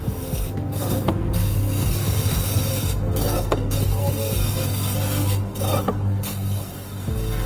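Electric rotary meat slicer running with a steady motor hum, its spinning blade shaving slices of pork with a rasping cut as the carriage is pushed back and forth.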